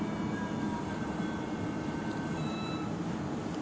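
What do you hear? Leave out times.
Steady hum and hiss of operating-room equipment, with a few faint thin high tones coming and going.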